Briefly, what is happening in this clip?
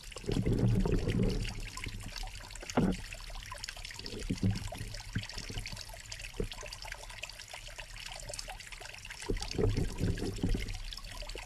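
Muffled water sounds picked up by a camera held underwater.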